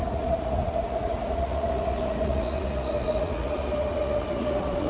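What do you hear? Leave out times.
Toei 6300 series subway train pulling into an underground platform and braking. Its motor whine slides slowly down in pitch as it slows, over a steady rumble of wheels on rail.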